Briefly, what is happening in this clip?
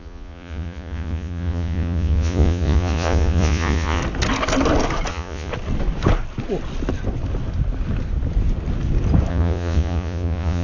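Wind buffeting the camera microphone over the rumble and rattle of a Commencal Meta enduro mountain bike running fast down a rough forest dirt trail, with tyres crunching over roots and ground and a constant clatter of chain and frame.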